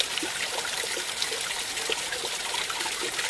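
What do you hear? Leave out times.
Small forest creek trickling and splashing over a low drop under fallen logs: a steady babble of running water.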